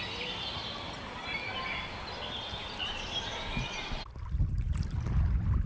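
Small birds chirping and twittering over a steady outdoor hiss. About four seconds in, this cuts off abruptly to a louder, gusty low rumble of wind on the microphone by the sea.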